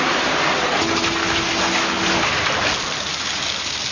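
Brown antifreeze-and-water mix poured from a bucket, gushing and splashing into another bucket.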